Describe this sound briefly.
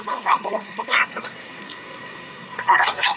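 Fast-forwarded voices of two women chattering and laughing, sped up into high-pitched, warbling squeaks over a faint steady hum.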